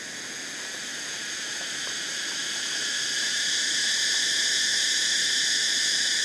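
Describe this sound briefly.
Cicada singing.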